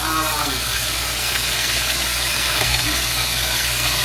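Chicken pieces frying in hot oil in a pan: a steady sizzle.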